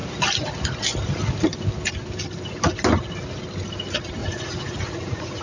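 Scattered light clicks and taps from fishing tackle being handled, with two sharper clicks close together about three seconds in, over a faint low rumble.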